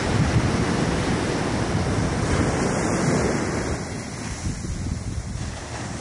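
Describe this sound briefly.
Small ocean waves breaking and washing up a sandy beach, with wind buffeting the microphone.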